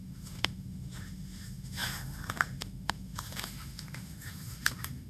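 Irregular crackling and sharp clicks of dry leaves and twigs being disturbed in mangrove leaf litter, starting about half a second in and stopping about a second before the end, with three louder snaps among them. A faint steady low hum runs underneath.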